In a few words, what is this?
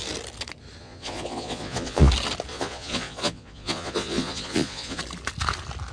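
ice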